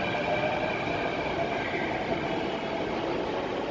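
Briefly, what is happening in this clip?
Mumbai Metro train pulling out of a station.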